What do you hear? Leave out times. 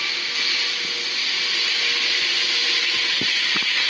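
Jet engines at low power: a steady whine over a rushing hiss.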